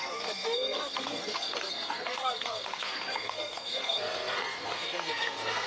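A horse's hooves clip-clopping at a walk on a paved road, over the chatter of a crowd of people walking alongside.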